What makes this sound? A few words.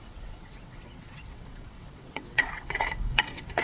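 ladle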